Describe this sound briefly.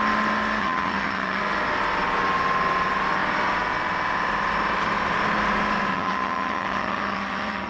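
Engine of an aircraft tow tractor running steadily as it pulls the Space Shuttle orbiter, with a steady high whine over it.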